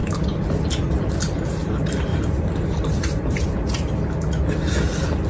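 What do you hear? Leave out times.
Eating sounds: chewing and the soft squish of rice being mixed and scooped by hand.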